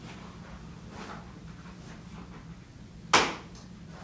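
A single sharp knock near the end, over a faint steady low hum of room tone.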